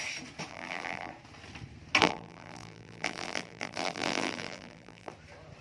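Steel notched trowel scraping across a bed of wet cement mortar on a concrete floor, combing it into ridges for floor tiles, in several long strokes. A single sharp knock about two seconds in is the loudest sound.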